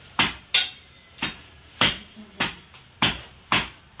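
Butcher's cleaver chopping goat meat against a wooden tree-stump chopping block: about nine sharp chops, about two a second.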